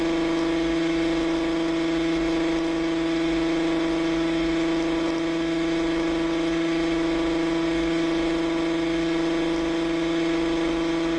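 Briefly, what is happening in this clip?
Yamaha RXZ's 135 cc two-stroke single-cylinder engine running at constant revs as the motorcycle cruises along a highway. Its pitch holds steady throughout.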